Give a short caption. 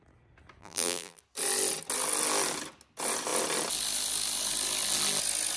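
Cordless electric ratchet running in three spells.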